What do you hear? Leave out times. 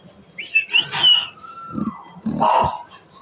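Alexandrine parakeet calling.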